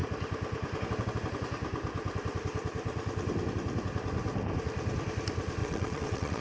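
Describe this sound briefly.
Royal Enfield Classic 350's single-cylinder engine running steadily while the bike is ridden, its exhaust beat quick and even.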